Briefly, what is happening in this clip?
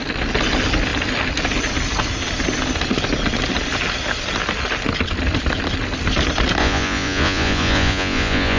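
Mountain bike being ridden fast along a rough dirt trail: a constant rush of wind and tyre noise on the camera microphone, with frequent knocks and rattles from the bike over bumps.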